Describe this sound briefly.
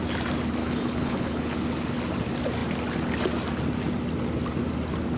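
A tour boat's motor runs steadily with a low drone while water rushes and splashes along the hull as the boat moves across open water.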